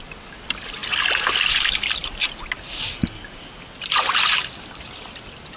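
River water splashing and trickling as hands dip and move in it at the side of a boat, in two spells: a longer one about a second in and a short one about four seconds in.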